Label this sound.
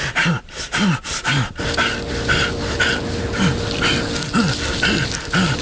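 panting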